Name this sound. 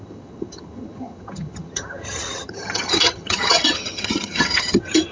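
plate and fork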